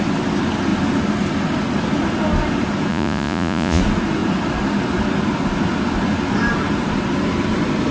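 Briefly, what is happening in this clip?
Pork belly cubes sizzling steadily as they fry in their rendered fat in a nonstick pan, with a few light knocks of a wooden spatula stirring them.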